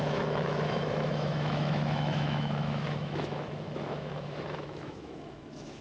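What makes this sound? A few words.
engine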